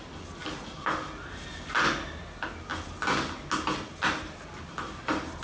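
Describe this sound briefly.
Ringneck parrots in a wire cage making faint, scattered clicks and taps, about ten in all at uneven intervals.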